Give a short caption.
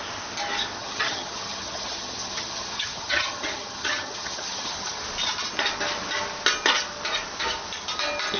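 Noodles and vegetables sizzling in oil on a Blackstone flat-top griddle, with two metal spatulas scraping and clicking irregularly against the steel surface as they are stirred and turned.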